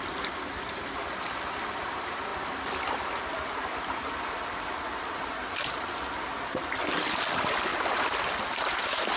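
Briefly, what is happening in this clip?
Water sloshing and swirling around a person wading through a shallow stream, steady for most of the time.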